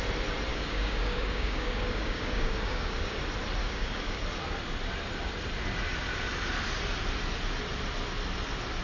建功二路46巷, East Dist., Hsinchu City - Community small park
in the Community small park, Ambulance sound, traffic sound, Binaural recordings, Sony PCM D100+ Soundman OKM II
East District, Hsinchu City, Taiwan, 6 October 2017